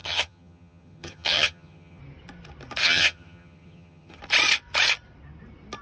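Short bursts from a DeWalt cordless drill turning a bit on the Torx screws of a brake rotor hub, about five brief bursts a second or more apart.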